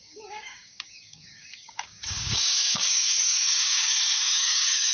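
Pressure cooker venting steam in a loud, steady hiss that starts about one and a half seconds in and stops suddenly at the end.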